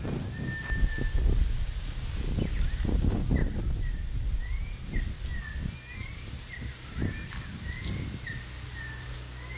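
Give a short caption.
Birds chirping again and again in short, quick calls over an uneven low rumble that rises and falls.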